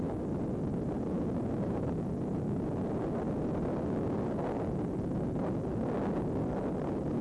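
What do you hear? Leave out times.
Loud, steady rumble of wind buffeting the microphone of a camera moving up a road climb, with no break or change.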